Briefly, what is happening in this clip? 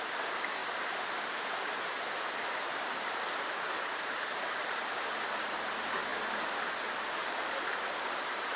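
Shallow creek water running over rocks in a riffle, a steady rushing flow.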